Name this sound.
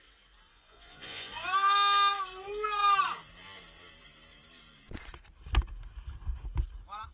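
dirt bike engine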